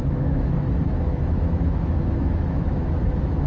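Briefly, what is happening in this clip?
Steady low rumble of a car's engine and tyres heard from inside the cabin while driving through a road tunnel.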